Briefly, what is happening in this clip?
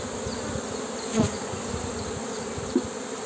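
Honeybees buzzing in a steady hum over an open hive as a wooden frame is worked loose and lifted out with a frame grip.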